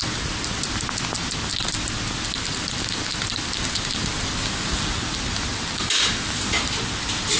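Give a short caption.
A five-week-old red squirrel gnawing on a piece of rusk: faint, crisp little crunches and clicks at an irregular pace.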